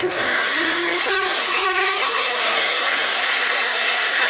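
A woodshop machine is switched on about a quarter second in. Its electric motor winds up to speed within a second, then runs steadily with a high whine and a rushing, air-moving noise.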